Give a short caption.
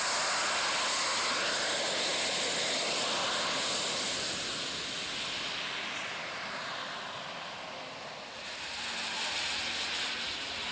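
Small model jet turbines of a radio-controlled MD-11 airliner at takeoff power, a loud rushing jet noise with a high turbine whine.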